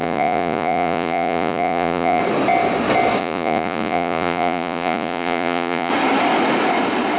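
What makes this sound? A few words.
crossing bell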